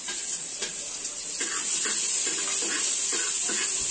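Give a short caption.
Chopped onion sizzling in hot oil in a metal pot, with a steel spoon stirring it and tapping and scraping against the pot.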